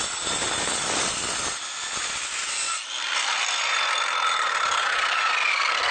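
Black & Decker 10-amp corded circular saw cutting through a wooden board, its motor whine falling in pitch near the end as the blade winds down.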